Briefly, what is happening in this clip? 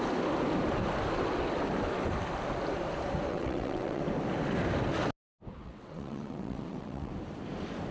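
Sea surf washing up the beach and foaming over the sand at the waterline, a loud, steady rush.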